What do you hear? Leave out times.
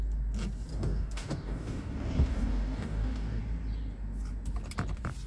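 Low rumble of a car idling, heard from inside the cabin, with a few sharp clicks and knocks scattered through it.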